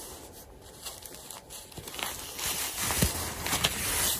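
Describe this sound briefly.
Rustling and crinkling of a TENA disposable adult diaper and pyjama fabric being handled.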